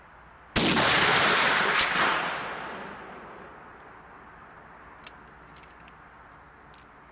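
A single shot from a Grizzly LAR .50 BMG rifle firing an 822-grain incendiary tracer, about half a second in: a very loud blast that rolls on as echo and dies away over about three seconds. A few faint clicks follow.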